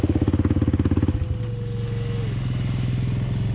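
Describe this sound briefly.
Single-cylinder sport ATV engine under way on a sandy trail, revving up and down several times with the throttle as the quad rattles over rough ground.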